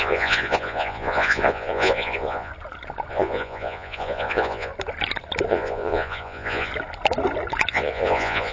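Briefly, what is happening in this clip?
Water gurgling and rushing against a camera held under the sea surface, loud and continuous with many short splashy rushes.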